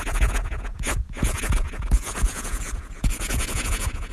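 Pencil scratching on paper in quick sketching strokes, starting suddenly after silence, with a few soft knocks from the pencil and paper on the desk.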